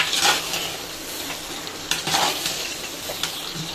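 Mutton pieces and masala sizzling in an aluminium pressure cooker while a metal slotted ladle stirs and scrapes the pan, with two louder stirring strokes: one just after the start and one about two seconds in.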